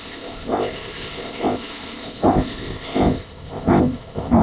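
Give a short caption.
Double Fairlie steam locomotive No. 12 David Lloyd George of the Ffestiniog Railway starting its train: steam hisses around the cylinders, with a few slow exhaust beats.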